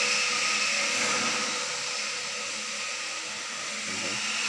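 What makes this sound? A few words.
machine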